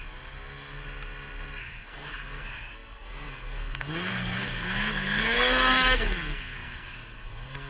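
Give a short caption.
Lynx Boondocker 800 snowmobile's two-stroke twin engine revving up and down under load in deep powder, the throttle worked over and over.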